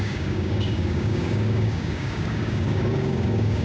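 Low, steady rumble of motor vehicle engines, slowly growing louder.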